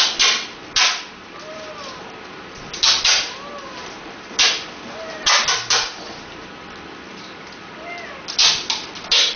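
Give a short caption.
Tape being torn and pulled apart by a monkey: short, harsh ripping bursts in clusters of two or three.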